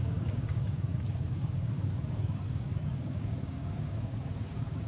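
Steady low rumbling background noise, with a few faint clicks in the first second and a faint thin high tone around the middle.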